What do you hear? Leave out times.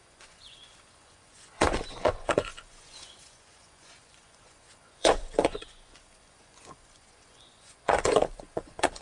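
Wood being chopped.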